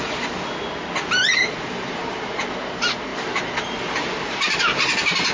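Jungle babblers calling at a feeding dish: a single rising call about a second in, then a fast, harsh chattering run of about ten notes a second near the end, the loudest sound here.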